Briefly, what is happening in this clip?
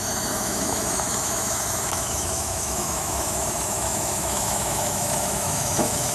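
N scale model diesel locomotive and freight cars running on the track: a steady hiss of the small motor and wheels, with a few sharp single clicks.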